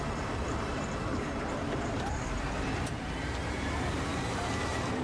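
Heritage tram running slowly on its rails, a steady rumble with a faint rising whine from about halfway through.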